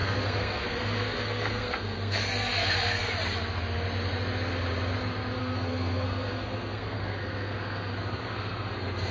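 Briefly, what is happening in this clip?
Tigercat 635D grapple skidder's diesel engine running as the machine drives, its pitch shifting up and down with engine speed.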